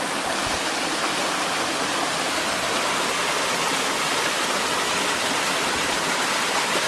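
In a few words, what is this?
stream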